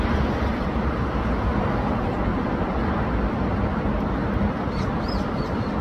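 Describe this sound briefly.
Rushing water of a rain-swollen city stream, a steady, even rush.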